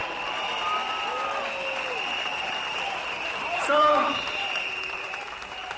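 Crowd applauding at an outdoor rally, an even clatter of many hands, with a steady high-pitched tone running through it.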